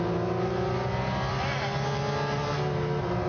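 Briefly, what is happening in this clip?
Porsche flat-six engine at full throttle, its pitch climbing steadily.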